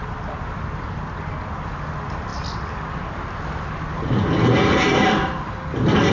Pont routier de Cressin-Rochefort, Cressin-Rochefort, France - Sous le pont.
Via Rhôna sous le pont de Cressin_Rochefort . insectes, cyclistes passant sur les barrières canadiennes, passage d'un hors-bord .